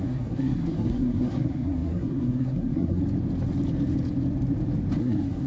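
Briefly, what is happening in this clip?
Small boat's engine running steadily, a low, even drone, with wind and water noise over it.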